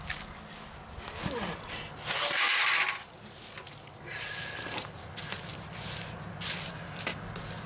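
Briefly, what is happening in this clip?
A steel mason's trowel scrapes and chops through wet mortar, adding to the bed under a bluestone slab that sits too low.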